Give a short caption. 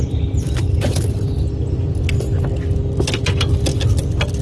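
Fishing tackle being rummaged through in search of a swimbait.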